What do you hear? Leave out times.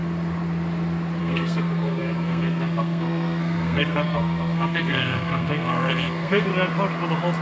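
Steady low hum under faint, distant conversation.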